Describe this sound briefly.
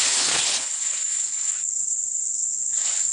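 Loud, steady, high-pitched shrill of insects, with rustling and handling noises over the first part.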